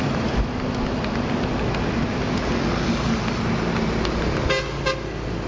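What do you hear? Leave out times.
Steady traffic on a busy highway, cars and motorbikes passing.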